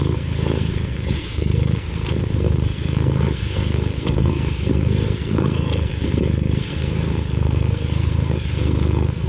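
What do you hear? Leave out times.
Domestic cat purring faintly and steadily while being stroked on the belly.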